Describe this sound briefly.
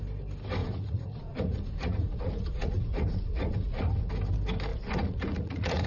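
Gloved hand handling the brass valves and copper pipework under a gas boiler: small clicks and rattles, with three sharper knocks spread through, over a steady low hum.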